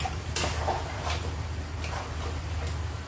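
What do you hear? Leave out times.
A utensil clicking and scraping against a frying pan while rengginang fry in oil.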